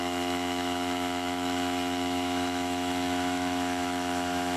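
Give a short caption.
Gas-engine hybrid multirotor hovering: its 60 cc petrol engine and spinning propellers make a loud, steady drone that holds one pitch.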